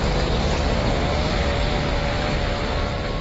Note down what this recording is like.
Birdsong, Construction noise, Mower, Traffic Sound